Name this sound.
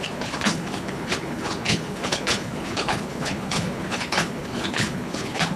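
playing cards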